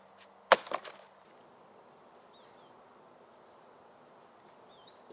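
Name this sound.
wood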